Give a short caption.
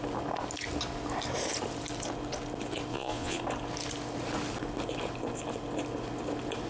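Close-miked eating sounds: a person chewing and biting a mouthful of chewy Chinese glass noodles and beef brisket, a steady run of sharp, wet clicks.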